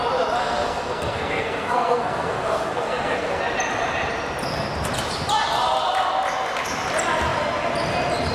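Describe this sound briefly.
Basketball being bounced on a wooden sports-hall floor during play, with short sneaker squeaks as players run and indistinct voices calling out, echoing in the large hall.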